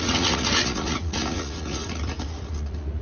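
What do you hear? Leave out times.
Fractal (Lichtenberg) wood-burning rig arcing across a wet cedar board: a loud electrical buzz and crackling sizzle as the high-voltage current chars the wood.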